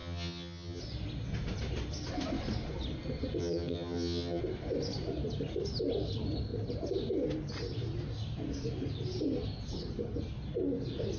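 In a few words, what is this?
pigeon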